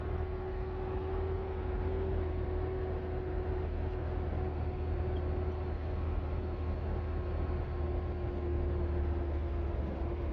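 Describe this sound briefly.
Vehicle engine running at a steady cruise, heard from inside the cab, with a deep road rumble under a steady hum.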